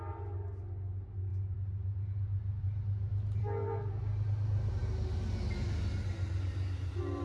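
An Amtrak diesel passenger locomotive sounding its multi-chime air horn as it approaches and passes at speed: a long blast ending about half a second in, a short blast about three and a half seconds in, and another long blast starting near the end, the long-long-short-long grade-crossing signal. Under the horn runs a steady low engine rumble, and the rush of wheels and cars grows louder as the train goes by.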